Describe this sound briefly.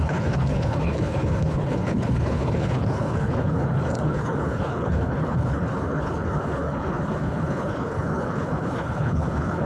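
R62A subway car running at speed on elevated track: a steady rumble of wheels on rail.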